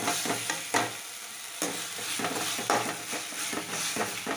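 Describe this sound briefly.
Onion, tomato and freshly ground biryani masala sizzling in a metal kadai while a metal ladle stirs it, with frequent quick scrapes and clinks against the pan.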